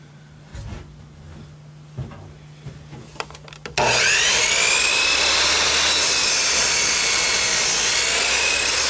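A few light knocks as a wooden block is set against the saw fence, then about four seconds in a power miter saw starts abruptly and runs loud and steady, its blade cutting down into the thick block with a whine that wavers in pitch.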